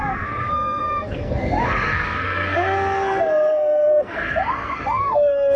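Several riders screaming on a fairground thrill ride as it swings them upside down: long held screams that overlap, rising and falling in pitch.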